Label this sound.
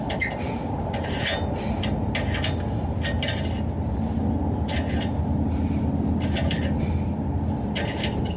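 oxygen sensor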